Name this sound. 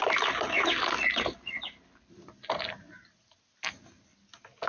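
water splashing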